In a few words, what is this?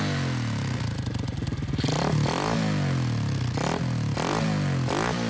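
dirt bike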